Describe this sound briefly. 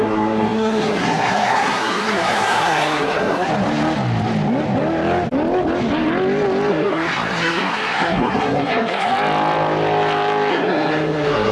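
Trophy Truck V8 race engines revving hard, the pitch swinging up and down again and again.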